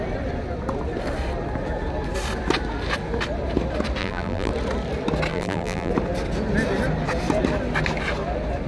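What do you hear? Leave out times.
Tennis ball struck by rackets during a doubles rally on a clay court.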